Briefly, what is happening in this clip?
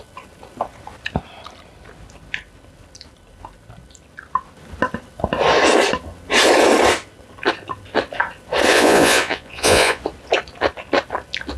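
Close-miked mukbang eating of black-bean-sauce (jjajang) noodles: steady chewing with many wet mouth clicks and crunches.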